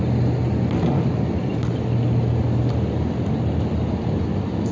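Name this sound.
basketball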